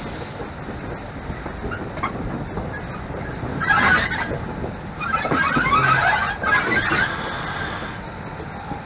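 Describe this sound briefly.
Steam locomotive 6023 'King Edward II', a GWR King class 4-6-0, running along the line. The sound is a steady rumble of running and rail noise.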